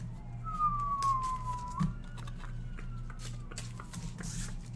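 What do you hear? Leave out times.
Trading cards being handled and sorted by hand: crinkling plastic and card stock with a few sharp clicks as cards and holders tap against each other and the table, over a steady low hum.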